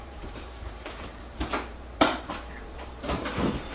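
A few separate knocks and clunks, then a sharp clack near the end as a glass baking dish is set down on a gas stove's metal grate.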